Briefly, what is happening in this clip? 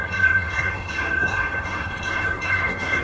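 Freight train tank cars rolling slowly past.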